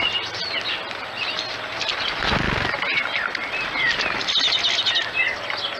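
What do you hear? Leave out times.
Small finches chirping and twittering in short, scattered calls.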